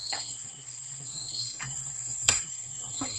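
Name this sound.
insects and birds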